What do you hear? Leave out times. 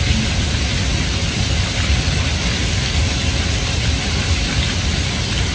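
Water falling in thin streams down a stone-clad water-wall fountain and splashing into a swimming pool: a steady, even splashing hiss over a low rumble.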